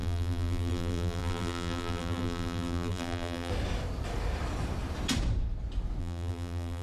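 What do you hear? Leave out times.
Freight train cars rolling past: a steady low rumble of steel wheels on the rails.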